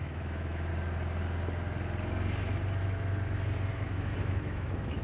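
A small vehicle driving along a gravel path: a steady low motor hum with an even rumble from the tyres over the stones.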